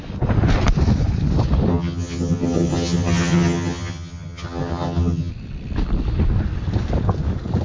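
Mountain bike descending a leaf-covered dirt trail at speed: a continuous rumble of wind buffeting the microphone and tyres rolling over wet leaves and mud, broken by frequent short knocks and rattles from the bike over bumps.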